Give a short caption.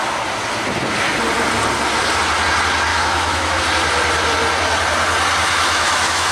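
Steady road noise and engine sound of heavy trucks driving at speed on a highway.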